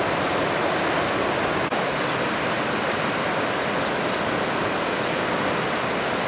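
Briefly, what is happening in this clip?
The Rhine Falls: a large river waterfall's steady rushing whitewater and churning river below, an even unbroken noise.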